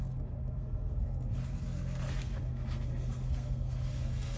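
Steady low hum of an idling car engine.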